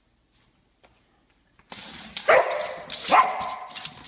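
Dog barking twice, about a second apart, a little past halfway through, with scuffling and clicking noises around the barks.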